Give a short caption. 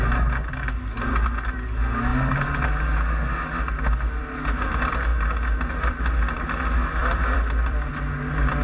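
Renault Clio Williams race car's 2.0-litre four-cylinder engine running hard under race load, heard from inside the stripped cabin, its revs climbing and dropping several times through gear changes and corners.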